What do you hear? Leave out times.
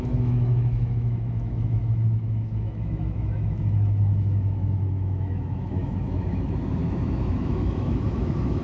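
Jet airliner cabin noise through landing: a steady low rumble of engines and airflow.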